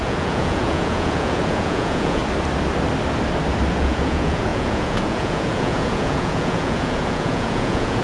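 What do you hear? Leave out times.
Rushing water from the Segade waterfalls: a steady, loud, even rush.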